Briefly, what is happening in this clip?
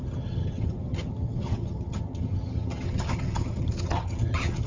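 Foam packaging wrap being pulled, scraped and torn off a bicycle's frame and crank, in a dozen short scattered rustles, rips and clicks over a steady low hum.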